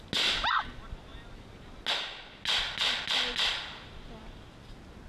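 A sudden loud short cry, then a string of five sharp shots about a third of a second apart, typical of airsoft rifles fired semi-automatically in woodland.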